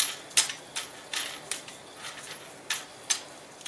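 A dozen or so light clicks at irregular intervals as an M1 Garand's gas cylinder lock is turned by hand onto the threaded end of the barrel, seating the gas cylinder.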